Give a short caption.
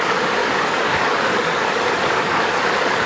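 Shallow rocky stream rushing over small cascades.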